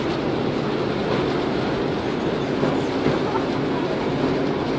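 Cruise ship underway, a steady low rumble of its engines and machinery with a faint even hum, mixed with wind and water noise.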